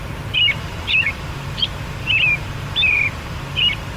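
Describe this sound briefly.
Songbirds singing.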